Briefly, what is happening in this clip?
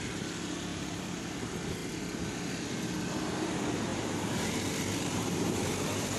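A pocket bike's small engine running steadily.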